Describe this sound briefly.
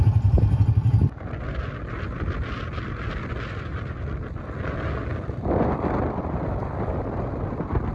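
Wind and road noise from a moving vehicle: a loud, dense rushing with no clear engine note.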